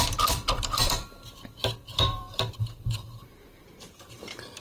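Irregular metallic clicks and clacks from the opened Boonton Q-Meter Type 190A's chassis and mechanism being handled. They come thick at first, thin out and stop after about three and a half seconds.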